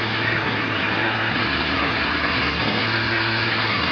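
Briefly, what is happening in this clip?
Eicher 380 tractor's diesel engine running steadily.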